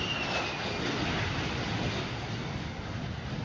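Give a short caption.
F-35 fighter jets on low landing approach, the single F135 turbofan making loud jet noise topped by a high whine.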